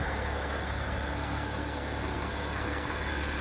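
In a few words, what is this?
diesel engine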